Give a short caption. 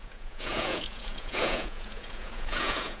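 Metal detector being swept over bedrock.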